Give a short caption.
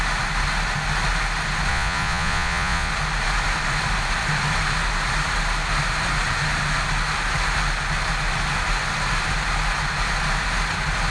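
Yamaha FZ6's inline-four engine running steadily at highway cruising speed, under a constant rush of wind and road noise on the microphone.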